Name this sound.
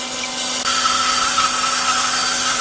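power tools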